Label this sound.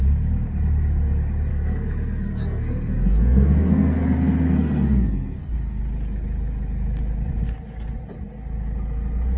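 truck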